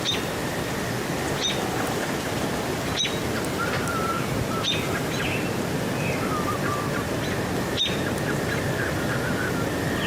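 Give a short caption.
Birds chirping.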